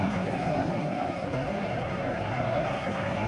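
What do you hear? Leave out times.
Remote-control toy excavator running with a steady, even mechanical hum as it digs in dirt.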